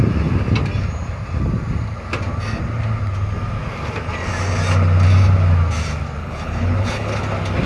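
Lifted pickup truck's engine pulling it slowly up a rocky off-road climb, the engine note swelling louder about halfway through as it works up the rocks. A couple of sharp knocks sound early on.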